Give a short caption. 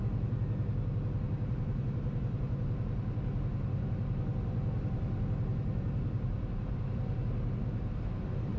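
Steady low drone of a truck's engine and road noise heard inside the cab while cruising on the highway.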